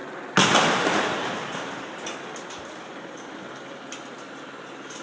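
Shaped demolition charge going off on an amusement-ride tower: one sharp blast about half a second in, its rumble dying away over a second or two.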